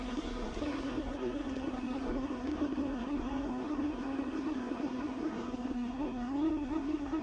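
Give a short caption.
Boeing 777F's twin GE90 turbofan engines running at low taxi thrust: a steady jet whine over a broad rumble.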